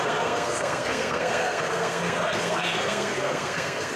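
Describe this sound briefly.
Indistinct voices of players and spectators echoing around a large sports hall.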